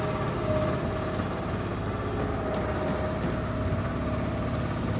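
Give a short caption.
Small ride-on vibratory roller's engine running steadily while compacting gravel. A constant whine holds over the engine, with a couple of brief louder swells.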